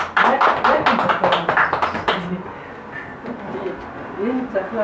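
A few people clapping in a small room for about three seconds, then stopping.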